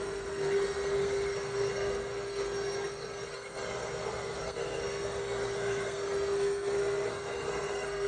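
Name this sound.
pressure washer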